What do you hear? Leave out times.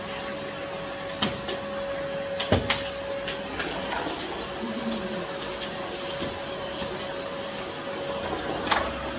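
Canister vacuum cleaner running steadily, a motor hum with a constant whine, as its wand and nozzle are pushed over the floor, with a few knocks from the nozzle and wand.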